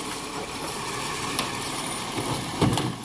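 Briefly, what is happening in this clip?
Garbage truck running, its engine a steady drone broken by repeated sharp clanks or hisses as it works.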